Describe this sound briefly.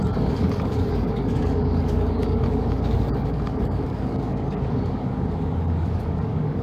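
Cabin noise inside a Kanto Railway route bus on the move: a steady engine hum and road noise.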